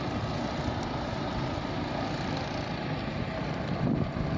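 Small gasoline pump engine running steadily, feeding water to a sluice. About four seconds in, a short gust of wind hits the microphone.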